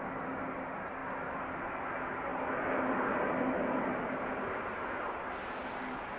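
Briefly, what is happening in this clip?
Airbus A350-941 airliner's Rolls-Royce Trent XWB jet engines roaring as it goes by.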